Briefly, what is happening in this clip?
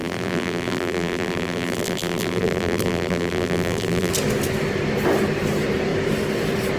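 Small kitchen knife cutting and slicing an apple by hand, with a handful of sharp clicks and clinks over a steady low hum.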